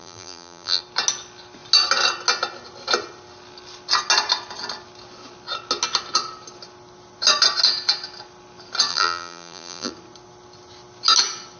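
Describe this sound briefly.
Irregular metallic clinks and clicks of a wrench being worked on bolts low on an old single-cylinder stationary engine, some strokes ringing briefly.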